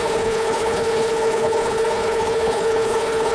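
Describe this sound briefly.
iFlight XL7 quadcopter's brushless motors and propellers whining at a steady pitch under constant climbing throttle, heard from the onboard camera over a steady rush of wind hiss.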